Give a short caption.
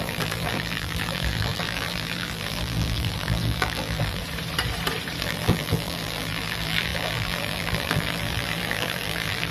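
Duck pieces deep-frying in hot oil in a wok: a steady sizzle, with now and then the short scrape or clack of a metal spatula turning the pieces.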